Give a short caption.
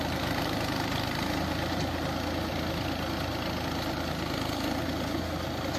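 Farm tractor's diesel engine running steadily under load as its iron cage wheels churn through a flooded, muddy paddy field.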